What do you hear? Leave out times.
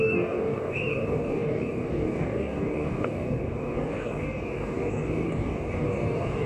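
Steady street traffic noise from passing motorcycles, motorcycle-sidecar tricycles and a small truck, their engines running continuously.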